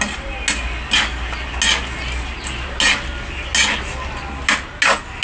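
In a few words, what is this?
spatula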